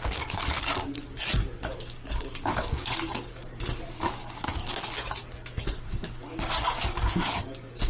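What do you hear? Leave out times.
Cellophane wrap and foil trading-card packs crinkling and rustling, with cardboard box handling, as a box of football cards is opened and its packs are lifted out. Irregular crackles and scrapes throughout.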